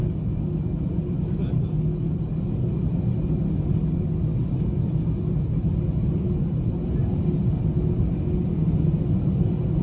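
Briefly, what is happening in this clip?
Cabin noise of an Airbus A320-214 taxiing, heard from a window seat beside the engine: its CFM56 turbofans run steadily at low taxi power. There is a continuous low hum with a steady high whine over it.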